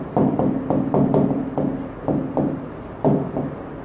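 Stylus writing by hand on an interactive display screen: a run of irregular taps and short scratchy strokes, several a second, as letters are formed.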